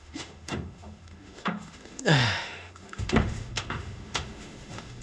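Steel sideboard latches of a Marpol farm trailer being worked open: several sharp metal clicks and clanks, with a loud creak falling in pitch about two seconds in and another at the very end.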